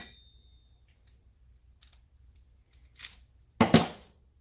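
Metal hand tools handled on a plywood workbench: a sharp metallic clink with a brief ringing at the start, a faint click a little after three seconds, then two louder knocks close together near the end as tools are shifted and picked up.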